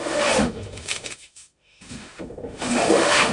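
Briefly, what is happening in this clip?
Cast-iron rebate plane cutting a rebate along a cedar rail by hand.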